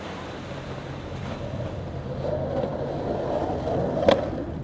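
Skateboard wheels rolling on rough concrete, growing louder about halfway through, with one sharp clack of the board near the end, over steady traffic noise.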